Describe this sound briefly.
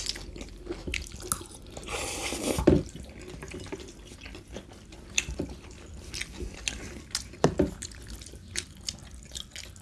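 Wet chewing and slurping of spaghetti and bites of fried spring roll, with many short clicks and crunches and a few louder sharp sounds.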